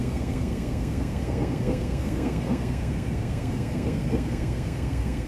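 Passenger train's coaches rolling past on the rails, a steady rumble of wheels on track.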